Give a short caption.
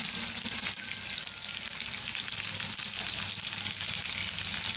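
Freshwater eel pieces frying in hot oil in a steel wok, sizzling and crackling steadily.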